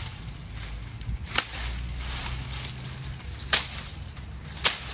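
Dry sticks snapping by hand: three sharp cracks, one about one and a half seconds in and two more close together near the end, amid the rustle of dry leaves and a steady low rumble.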